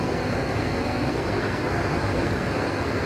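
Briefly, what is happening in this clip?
Steady background noise in a large room: an even hum and hiss with a faint steady low tone and no distinct events.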